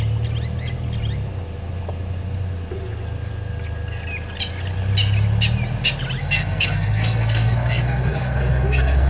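Blacksmith lapwing giving its sharp, metallic 'tink' alarm call, a run of clicking notes about three a second that starts a little under halfway in and lasts about four seconds; this is the call an adult gives when defending its chicks. A low steady rumble runs underneath.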